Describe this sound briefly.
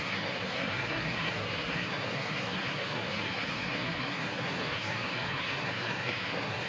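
Steady rain falling on a paved courtyard and surrounding roofs, an even, unbroken hiss of rainfall.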